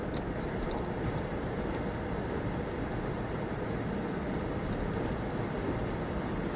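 Steady driving noise inside a van's cabin: engine and tyres rolling on a snow-packed road, an even rumble with no change in pace.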